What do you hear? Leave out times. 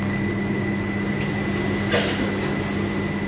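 Steady electrical hum and whine of an idling ATM.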